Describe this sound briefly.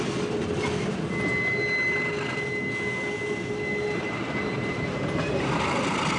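Freight cars rolling slowly past on jointed track, wheels clattering, with steel wheel flanges squealing against the rail.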